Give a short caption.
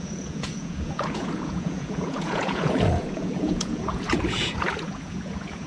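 Rustling and crackling of forest vegetation in about seven short bursts, as a person works among bamboo clumps, over a steady high-pitched insect drone.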